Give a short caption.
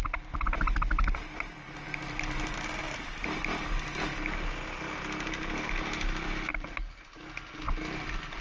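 Motocross dirt bike engine running and revving as it is ridden, pitch rising and falling.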